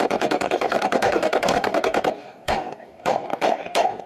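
Automatic gunfire: one long, rapid burst of about ten rounds a second that stops a little over two seconds in, followed by five single shots fired about half a second apart.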